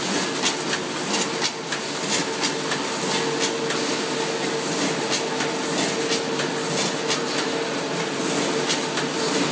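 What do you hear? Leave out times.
GNA AV650 vertical form-fill-seal bagger running in production at about 60 cycles a minute, bagging mixed salad: a steady mechanical clatter with many repeated clicks over a steady hum.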